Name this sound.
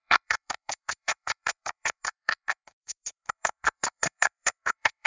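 clicking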